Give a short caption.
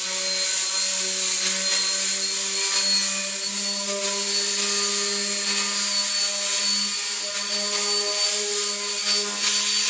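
Random orbital sander running steadily on a maple and walnut board panel, a steady motor hum over the hiss of 80- to 120-grit sandpaper on the wood.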